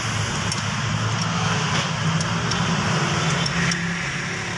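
Steady hum of an engine running, with a few faint clicks over it.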